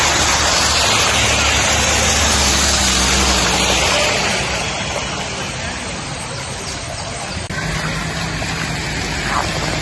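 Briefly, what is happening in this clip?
Vehicles driving slowly through floodwater on a road: engine hum with the wash of tyres through water over a steady rushing noise.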